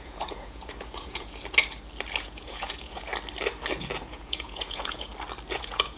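Close-miked chewing of a mouthful of sushi roll: soft wet mouth smacks and small crunchy clicks at an irregular pace, with one louder click about one and a half seconds in.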